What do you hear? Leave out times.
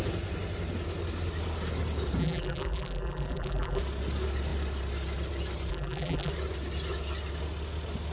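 Vehicle engine running with a low, steady rumble as it drives slowly along a rough dirt track.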